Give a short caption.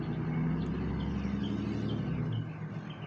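Outdoor background of small birds chirping over a steady low hum.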